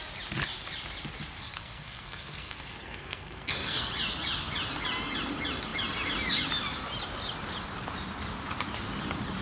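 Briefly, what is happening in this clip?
Rain falling steadily with birds chirping.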